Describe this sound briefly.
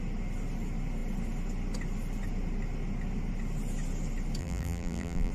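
Inside a moving car: a steady low rumble of engine and road noise.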